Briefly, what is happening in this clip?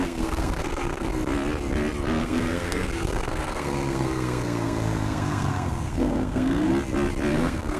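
Yamaha dirt bike engine being ridden hard, its revs rising and falling over and over.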